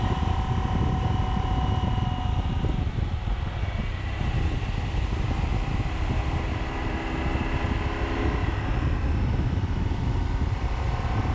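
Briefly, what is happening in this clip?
KTM 790 Adventure motorcycle's parallel-twin engine running under way, over a steady low rumble.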